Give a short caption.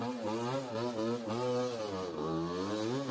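Yamaha WR155 trail motorcycle's engine revving up and down over and over as it climbs a slippery mud track, the throttle worked hard for grip.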